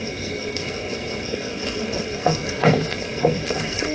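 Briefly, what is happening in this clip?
Fingers working rice on a steel plate.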